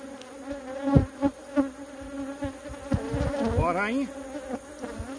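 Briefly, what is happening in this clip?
Honeybees buzzing around an opened hive, a steady hum.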